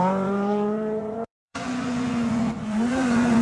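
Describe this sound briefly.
Rally car engines on a special stage: one car revs hard through several quick gear changes as it approaches and passes.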